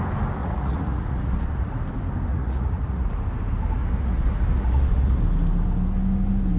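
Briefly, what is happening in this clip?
Cars passing on a street.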